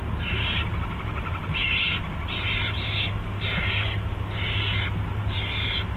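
Barn owl owlet food-begging with a run of short, rasping snore-like hisses, roughly one a second, as a rat is delivered to it in the nest box.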